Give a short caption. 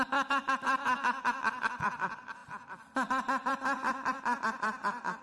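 A woman's voice laughing in rapid, pulsing 'hihihi' bursts, the ghostly laugh of the kuntilanak of Indonesian folklore. It comes in five long bouts, each starting loud and tailing off.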